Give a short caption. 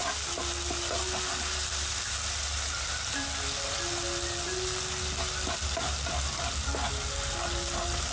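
Chopped garlic sizzling in hot oil in a pan. A spatula stirs and scrapes it with sharp clicks against the pan.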